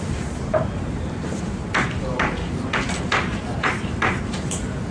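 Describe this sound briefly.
Chalk tapping against a blackboard while writing.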